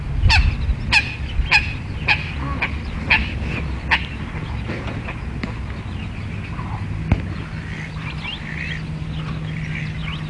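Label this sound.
duck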